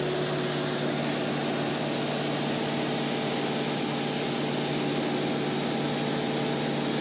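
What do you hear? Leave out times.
Steady cabin drone of a Mooney 201's four-cylinder Lycoming engine and propeller in level cruise at about 55% power, heard from inside the cockpit over a rush of air noise.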